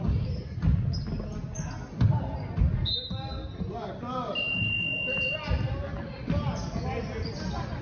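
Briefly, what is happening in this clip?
Basketballs bouncing on a hardwood gym floor during a game, with a few brief high squeaks from sneakers, and players' and spectators' voices echoing in the hall.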